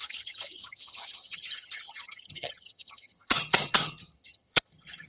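Hands washing a greasy wheel bearing in a metal pan of dark, oily liquid: splashing and dripping, with loud metal clicks and knocks about three and a half seconds in and a single sharp click near the end.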